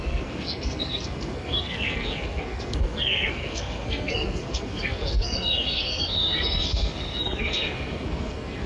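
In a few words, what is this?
bird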